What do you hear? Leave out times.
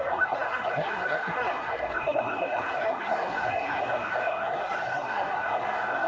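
Several vehicle sirens in yelp mode, overlapping in fast rising-and-falling wails, over steady held tones.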